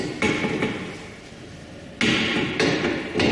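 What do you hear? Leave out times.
Metal knocks as the supporting arm of a Shernbao PWD-919 finishing dryer is fitted onto the post of its wall bracket. There are about six sharp clanks at uneven intervals, each ringing briefly.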